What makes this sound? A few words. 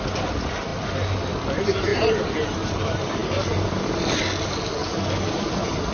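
crowd ambience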